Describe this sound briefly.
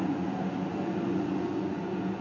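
Kintetsu 1420 series electric train running, its Mitsubishi GTO-VVVF inverter whining in several tones that rise slowly in pitch as the train gathers speed, over steady wheel and rail rumble.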